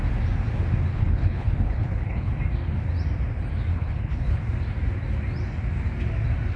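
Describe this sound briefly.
Steady low background rumble of ambient noise.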